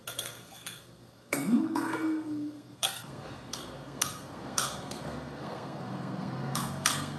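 Metal spoon clinking against a glass jar and a stemmed glass as fruit salad is spooned out, a string of sharp clinks at irregular intervals.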